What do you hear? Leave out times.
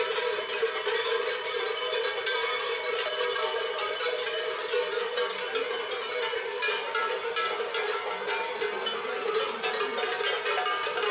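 Many cowbells on a herd of walking cattle, clanking and ringing together in a continuous jangle.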